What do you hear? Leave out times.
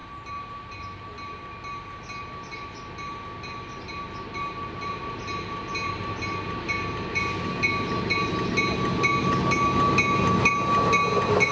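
A grade-crossing bell rings steadily with evenly repeating strikes. Under it, the GE diesel locomotives of a Canadian National freight train approach, rumbling louder and louder.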